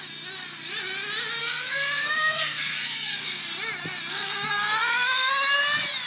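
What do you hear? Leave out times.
Two-stroke nitro glow engine of a 1/10-scale RC sprint car running laps on an oval.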